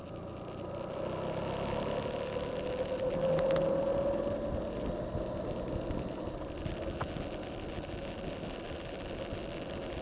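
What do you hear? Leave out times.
Motorcycle engine running at road speed under wind and road noise.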